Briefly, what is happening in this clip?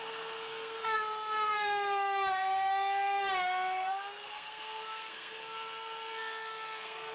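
Router in a router table running with a steady high whine as a dovetail bit finishes a dovetail slot.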